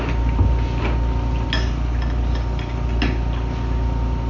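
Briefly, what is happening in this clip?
Breaded zucchini spears frying in shallow oil in a skillet, a steady sizzle.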